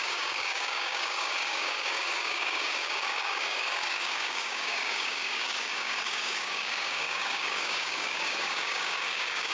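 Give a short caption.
Black+Decker GTC18504PC 18 V cordless hedge trimmer running steadily, its reciprocating blades cutting through the leaves and twigs of a hedge.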